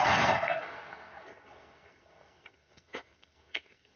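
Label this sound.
revolver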